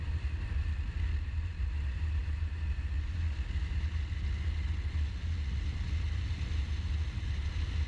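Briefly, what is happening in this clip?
A 2015 Ducati Multistrada's V-twin running at a steady cruising pace, mixed with rushing wind on the microphone. A heavy, even low rumble is the loudest part.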